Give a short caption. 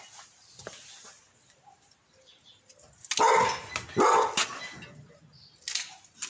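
A dog barking in three bouts.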